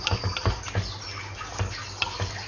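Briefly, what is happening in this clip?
Utensil stirring meat in watery gravy in a cooking pot: irregular clinks and scrapes against the pot, with the liquid sloshing.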